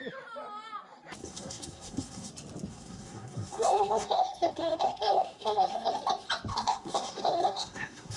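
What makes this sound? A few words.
baby laughter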